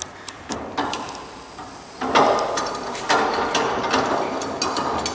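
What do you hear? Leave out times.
Steel drum-clamp band being tightened by spinning a handwheel on its screw.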